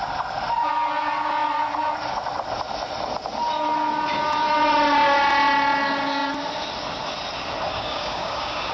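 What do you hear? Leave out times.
A pair of WDM-2 ALCO diesel locomotives running light, sounding a multi-tone air horn in repeated blasts.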